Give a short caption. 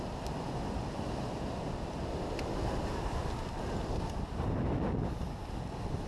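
Airflow buffeting the microphone of a boom-mounted action camera on a hang glider in gliding descent: a steady rumble.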